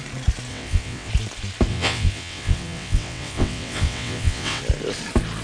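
Chopped onions, peppers, tomatoes and saltfish sizzling in a stainless-steel frying pan, stirred with a metal spoon that clicks and scrapes against the pan at irregular intervals.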